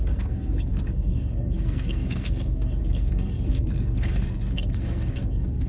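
Crunching bites and chewing of a Doritos-shell taco, with the paper wrapper rustling now and then, over a steady low hum inside a car.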